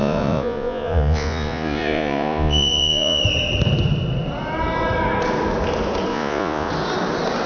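Futsal ball thudding on a wooden gym floor amid voices echoing in a large sports hall. A referee's whistle sounds one long high note about two and a half seconds in.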